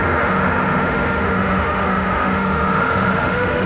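A vehicle's engine running steadily, a constant hum with a faint high whine above it.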